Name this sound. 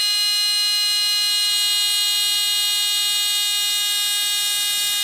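buzzer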